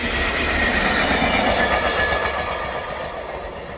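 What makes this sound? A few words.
diesel locomotive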